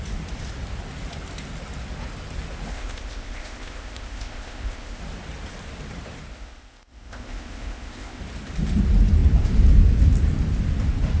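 Steady rain falling, with the sound dropping out for a moment just past halfway. Then, about two thirds in, a loud, deep rumble of thunder sets in and rolls on through the rain.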